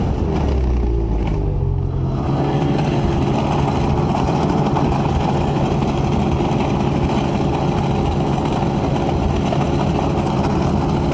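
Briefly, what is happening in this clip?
Two-stroke Ski-Doo snowmobile engine.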